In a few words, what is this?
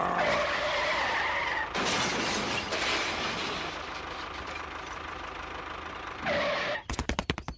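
tractor engine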